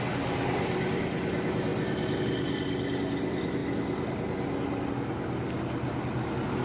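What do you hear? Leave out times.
Engines of classic cars and a lifted pickup truck rolling slowly past one after another, a steady low exhaust rumble.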